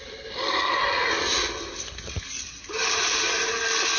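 Movie soundtrack of a rainstorm dinosaur-attack scene, heard through a laptop speaker: rain noise and creature and effects sounds, swelling about a second in, dropping briefly, then louder again from about three seconds on.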